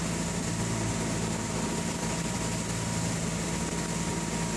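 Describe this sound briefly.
Motorboat engine running under load while towing a tube.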